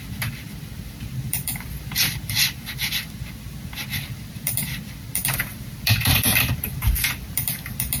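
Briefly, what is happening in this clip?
Typing on a computer keyboard: fast runs of keystrokes.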